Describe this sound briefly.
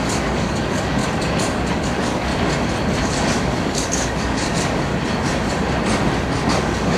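Empty coal train's open hopper cars rolling slowly past: a steady rumble with repeated wheel clacks.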